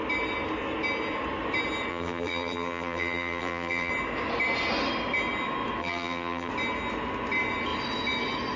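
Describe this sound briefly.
O scale model trains running on a three-rail layout: a steady whirr and rattle of wheels and motors on the track.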